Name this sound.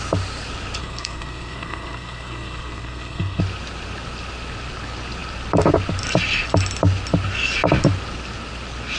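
knocks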